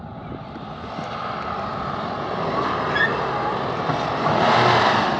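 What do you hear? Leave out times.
Loaded Volvo A25 articulated dump truck driving past on gravel.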